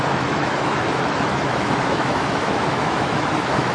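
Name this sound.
rushing water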